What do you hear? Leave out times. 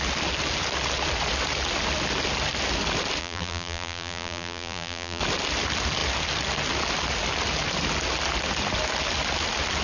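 Light rain falling on fallen leaves: a faint, steady hiss of tiny ticks.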